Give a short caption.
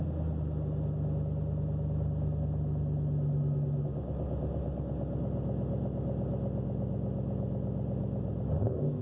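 A 2017 Ram Rebel pickup's engine running through a Carven Progressive aftermarket exhaust.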